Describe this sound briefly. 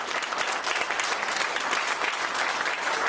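A roomful of people applauding, dense steady clapping.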